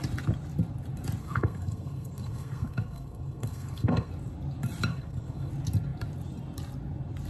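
Black plastic slotted spoon tossing raw shrimp and sliced sausage in a mixing bowl: soft stirring with scattered knocks of the spoon against the bowl, the loudest about three and a half seconds in.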